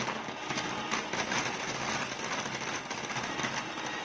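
Electric hand mixer running steadily as its beaters whip thick cake batter, with rapid clicking throughout.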